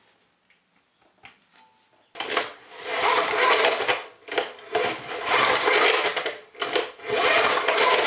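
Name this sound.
small engine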